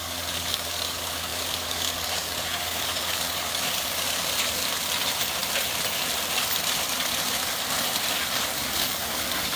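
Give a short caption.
A John Deere tractor's engine runs steadily under load while the Schulte FX520 flex-wing rotary cutter behind it shreds dry crop stalks.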